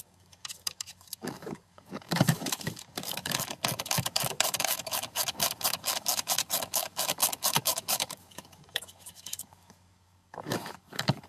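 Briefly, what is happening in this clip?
Small hand ratchet with a 5/32 socket clicking rapidly while backing out dashboard screws, in three long runs with pauses and a few single knocks between them.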